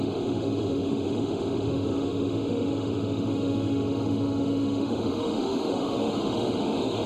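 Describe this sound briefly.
Ingersoll Rand double-drum asphalt roller running, its diesel engine a steady drone.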